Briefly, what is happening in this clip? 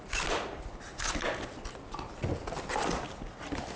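Large cardboard shipping box being handled and opened: a few sharp knocks as it is set down and its flaps are worked.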